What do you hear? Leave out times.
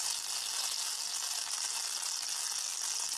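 Sliced onions and green chillies sizzling in hot oil in a frying pan: a steady hiss with many small crackles.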